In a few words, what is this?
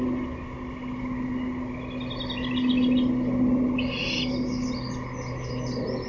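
songbird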